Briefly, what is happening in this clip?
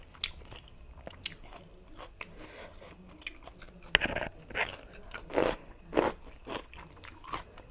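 Close-up chewing of a mouthful of spicy papaya salad wrapped in fresh lettuce.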